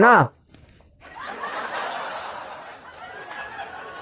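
A loud "Hello?" at the very start, then, after a second's pause, about three seconds of quiet, breathy snickering that slowly fades.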